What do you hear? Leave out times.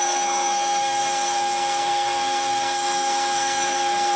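CNC router spindle turning a large Amana carbide surfacing bit as it planes mesquite and epoxy: a steady high whine over a broad hiss of cutting and dust extraction.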